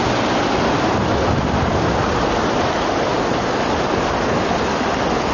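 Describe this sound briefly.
A large mass of empty plastic PET bottles dragged over pavement.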